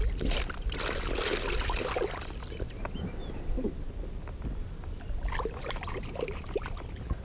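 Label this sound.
float tube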